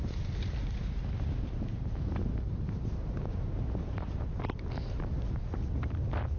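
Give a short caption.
Wind buffeting the microphone of a camera carried down a ski slope.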